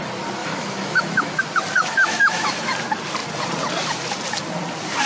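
One-month-old puppies squeaking while play-fighting: a quick run of about seven short, high, falling squeaks, each louder than the last, about half a second in. A scuffling noise follows near the end.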